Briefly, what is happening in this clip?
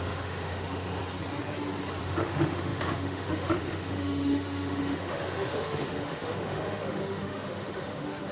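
Kobelco crawler excavator's diesel engine running steadily as the machine digs and swings, with scattered knocks and clanks from the bucket working the soil.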